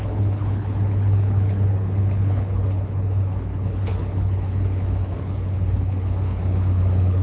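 A steady low mechanical hum that holds one pitch throughout, over a background of outdoor noise.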